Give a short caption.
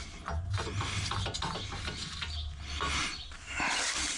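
Metal roof-rack hardware being bolted together by hand: irregular clicks, clinks and knocks of bolts, washers and tools against the rack parts, with some rubbing and a brief squeak late on.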